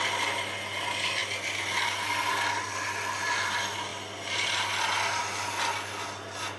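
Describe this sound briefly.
Wood lathe running with a steady hum.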